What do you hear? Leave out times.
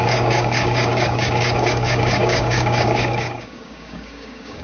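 Belt-driven metal lathe running under power, its motor humming steadily while the tool cuts into a scrap metal piece being bored out for a pipe adapter.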